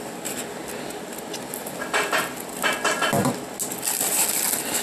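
Hands working with a glue bottle, paper and pom-poms on a tabletop: soft scratching and small taps. There is one sharper knock about three seconds in and a short rustle soon after.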